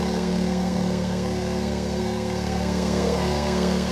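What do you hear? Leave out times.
A loudspeaker playing a steady low tone with several overtones, driving a cornflour-and-water mixture that jumps on its cone.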